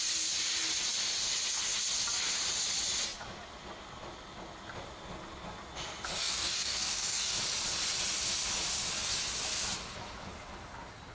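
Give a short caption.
D51 200 steam locomotive letting off steam.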